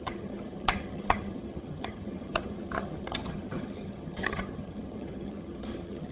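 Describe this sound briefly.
Irregular light clicks and taps of a small screwdriver working screws out of a plastic gaming mouse's base, with small screws set down on a wooden tabletop.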